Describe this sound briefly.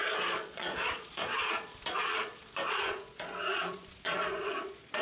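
Chicken chunks shallow-frying in oil on a Blackstone steel flat-top griddle, a steady sizzle. Over it, a metal spatula repeatedly scrapes and taps the griddle top as the pieces are moved and turned.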